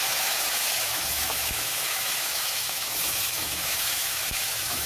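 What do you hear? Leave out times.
Chopped tomatoes sizzling in hot mustard oil in a metal kadhai as they are stirred with a wooden spatula, a steady hiss with a few light knocks of the spatula against the pan.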